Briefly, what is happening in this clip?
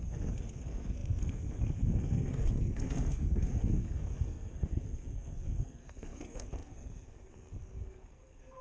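Mountain bike rolling fast over bare sandstone slickrock: a heavy rumble of tyres and wind buffeting the camera microphone, with scattered knocks and rattles from the bike.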